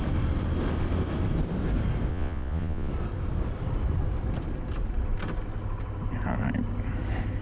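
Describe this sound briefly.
Motorcycle engine running under way, with wind rumbling on a helmet-mounted camera.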